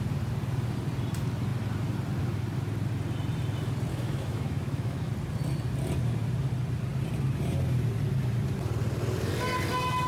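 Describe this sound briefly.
Motorcycle engine running with a steady low drone.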